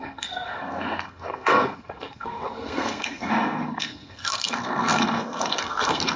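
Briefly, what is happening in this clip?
People eating chicken drumsticks: biting and chewing.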